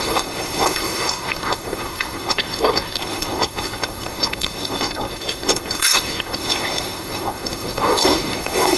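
Close mouth sounds of people chewing fried pollock, soft wet chewing with scattered small clicks, and one sharp click about six seconds in.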